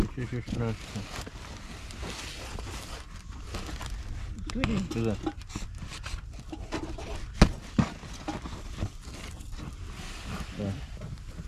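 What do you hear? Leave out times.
Woven plastic tarp rustling and crinkling as cord is pulled through it by hand.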